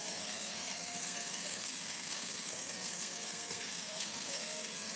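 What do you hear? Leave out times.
Ground chili spice paste frying in oil in a pan, a loud steady sizzle as it is stirred.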